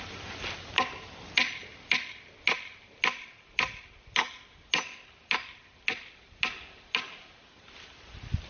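Hammering at a wooden fence post while fastening welded wire fence: about a dozen even blows, roughly two a second, each with a short ring.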